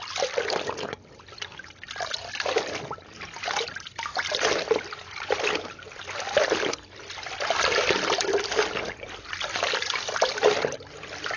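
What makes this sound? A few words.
water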